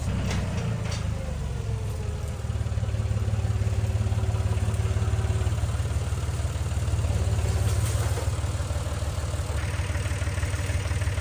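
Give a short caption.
John Deere 5300 tractor's diesel engine running under load as it pulls shrubs out of the ground.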